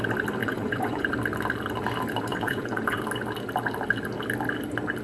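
iCoffee single-serve pod coffee maker brewing: a thin stream of coffee trickling and dripping into a ceramic mug, steady and faint, over a low hum.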